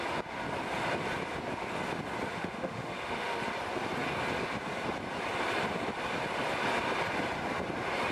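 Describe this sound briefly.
Passenger train running steadily at speed, heard at an open carriage window: a continuous rush of wheels on the rails and air streaming past.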